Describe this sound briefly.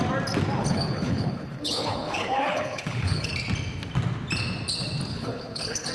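Basketball game in a gym: the ball dribbling on the hardwood floor and players' voices, echoing in the large hall.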